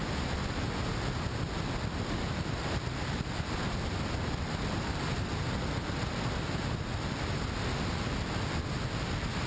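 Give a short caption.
Steady rush of airflow over a camera mounted on a glider's wing in flight: loud, even wind noise on the microphone with no engine or other events.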